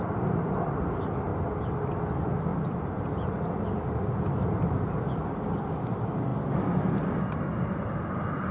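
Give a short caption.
Distant jet roar of an Airbus A330-900's Rolls-Royce Trent 7000 engines at take-off power as it climbs away.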